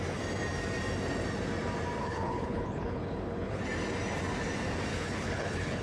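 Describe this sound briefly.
Freight train rolling across a steel bridge: a steady rumble of the cars.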